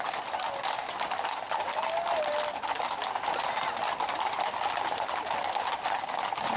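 Hooves of a column of cavalry horses walking on a paved street: a dense, irregular clip-clop of many overlapping hoofbeats.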